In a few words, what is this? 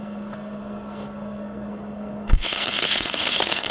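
welder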